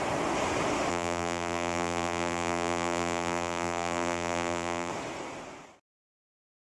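River water rushing over a shallow rocky riffle: a steady wash that fades out about four and a half to five and a half seconds in, down to silence.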